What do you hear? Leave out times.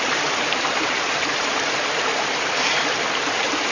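Water rushing over stones in a shallow rocky stream.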